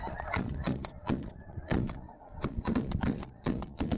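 A volley of about ten shotgun shots from several hunters firing at a flock of geese, a few single shots in the first two seconds and then a quick run of them near the end. Snow goose calling runs underneath.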